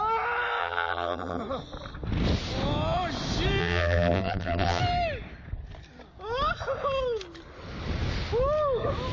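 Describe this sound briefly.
A man and a woman screaming and yelling as they are launched on a slingshot thrill ride: several long, wordless cries that rise and fall in pitch. Wind rushes over the microphone beneath them.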